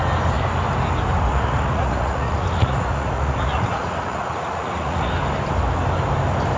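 Steady outdoor background noise with a low rumble, faint distant voices and a single sharp click about two and a half seconds in.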